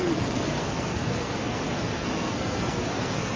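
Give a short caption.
Steady rush of ocean surf breaking on the beach.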